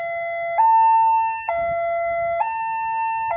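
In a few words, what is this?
crossing alarm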